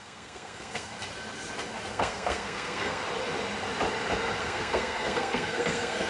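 Electric commuter train, a JR East 209-series, pulling into the station and growing steadily louder. Its wheels click irregularly over the rail joints, and a steady high whine builds in the last couple of seconds.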